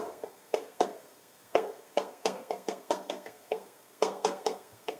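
Chalk writing on a blackboard: an irregular run of about fifteen short, sharp taps as the strokes of the letters land.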